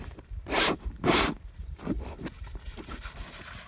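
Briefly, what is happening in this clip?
Palette knife scraping paint across a canvas in about five short, separate swipes.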